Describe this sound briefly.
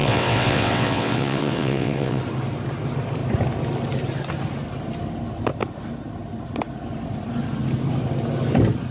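GM 1500 pickup's Vortec engine running at a raised idle after starting.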